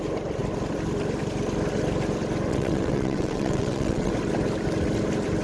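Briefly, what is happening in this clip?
Small motor of a wooden dugout canoe running steadily at an even pitch, driving the canoe along, with water and wind noise underneath.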